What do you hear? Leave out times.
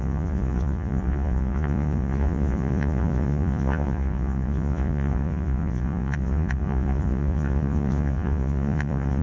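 Snowstorm wind buffeting a bicycle-mounted camera's microphone as it rides: a loud, steady rumble with scattered sharp ticks and clicks throughout.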